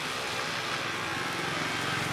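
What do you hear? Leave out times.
A small-engined vehicle passes by.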